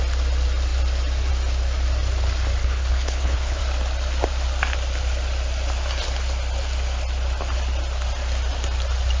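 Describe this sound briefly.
Steady hiss of running water, over a low steady rumble, with a few scattered clicks of footsteps on wet leaf litter and rocks.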